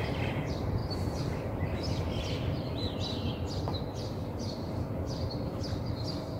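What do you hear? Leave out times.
Small birds chirping in quick, repeated high chirps, with a few longer calls, over steady low street background noise.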